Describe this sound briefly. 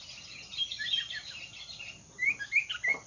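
Common iora (cipoh) singing vigorously.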